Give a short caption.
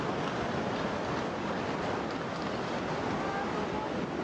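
Tsunami floodwater surging through a town, a steady loud rushing noise of water and debris.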